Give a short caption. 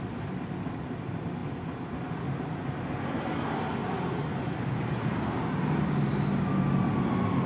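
Motor vehicle engine running steadily under road noise.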